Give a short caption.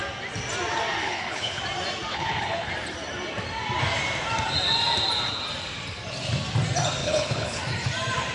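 Basketball game in a large gym: a ball bouncing on the hardwood court under a steady mix of crowd voices and shouting, with an echo from the hall.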